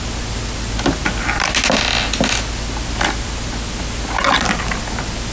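Plastic Squinkies capsule toy machine being worked by hand: light clicks and rattles as its knob is turned, the penny drops through, and a capsule ball tumbles out. The clicks come in two clusters, about one and a half seconds in and again near the end.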